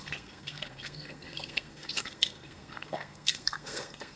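Close-up chewing and wet mouth clicks as a person eats chewy tteokbokki rice cakes, with many short, scattered smacks.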